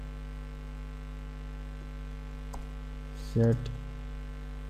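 Steady electrical mains hum on the recording, with a single faint click a little under three seconds in.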